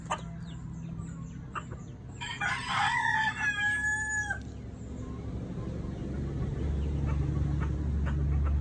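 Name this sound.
rooster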